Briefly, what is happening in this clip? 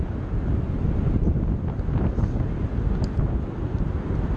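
Wind rushing over the microphone of a camera on a moving bicycle, a steady low rumble throughout.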